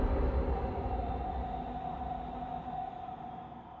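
A steady mechanical rumble with a constant whine above it, which slowly fades.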